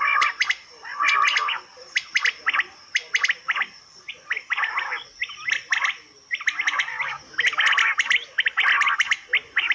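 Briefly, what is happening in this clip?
Common quail (batair) calling over and over, quick clusters of short sharp notes following one another with brief pauses, over a thin steady high tone.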